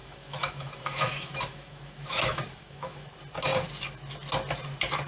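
Metal fork scraping and clinking against the inside of a small stainless saucepan as it stirs a thick, sticky starch slime paste: about a dozen irregular strokes.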